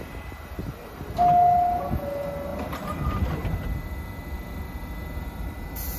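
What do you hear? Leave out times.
New York City Subway train at the station platform, its low rumble running throughout.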